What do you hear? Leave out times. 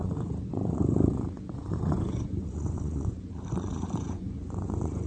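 A long-haired grey domestic cat purring, the purr swelling and fading with each breath in and out.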